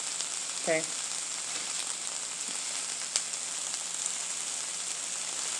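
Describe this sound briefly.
Mayonnaise-spread bread and sliced turkey frying on a hot griddle: a steady sizzle with a few light ticks and pops scattered through it.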